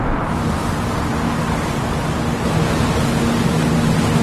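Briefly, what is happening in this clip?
Steady rushing water with a low engine hum from a river passenger boat.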